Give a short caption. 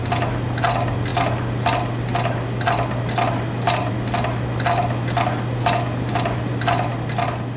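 Model magnet-motor wheel spinning.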